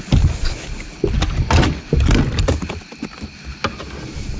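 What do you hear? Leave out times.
Irregular knocks, thumps and rustling from a handheld camera being moved around on a boat deck.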